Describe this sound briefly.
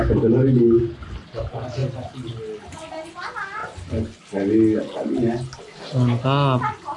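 People talking indistinctly in several short stretches.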